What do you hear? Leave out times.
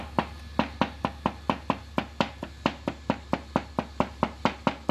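Cleaver chopping garlic cloves on a wooden cutting board.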